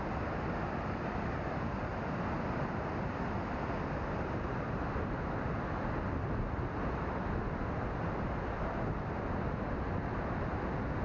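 Fast-flowing river water rushing past the bank: a steady, loud noise with no pauses.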